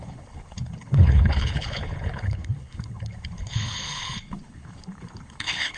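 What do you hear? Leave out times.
Underwater sounds of a diver cleaning a boat's running gear by hand: scraping and a run of rapid clicks against the shaft strut and bronze propeller.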